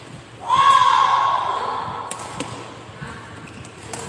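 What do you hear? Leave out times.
Badminton rally sounds: scattered racket-on-shuttlecock hits and footwork on the court.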